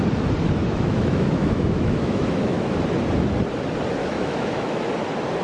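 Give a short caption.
Surf breaking and washing up a sandy beach.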